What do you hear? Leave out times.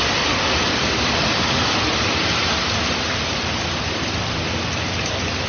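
Steady rain falling on a wet paved driveway and plants: an even hiss.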